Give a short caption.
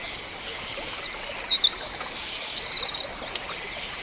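Jungle pond ambience.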